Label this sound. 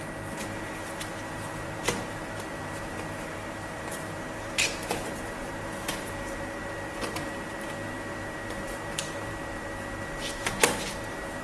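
hard drive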